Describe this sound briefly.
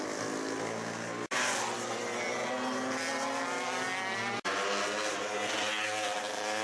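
Classic racing motorcycle engines at high revs, rising and falling in pitch as the riders change gear and brake and accelerate through corners.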